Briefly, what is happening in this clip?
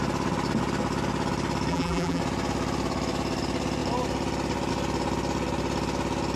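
Small engine running steadily at a constant speed with a fast even chugging, the motor of a pump draining the pond.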